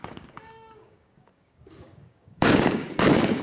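Two shotgun shots about half a second apart, a skeet double in which both clay targets are broken, each shot trailing off in a fading echo.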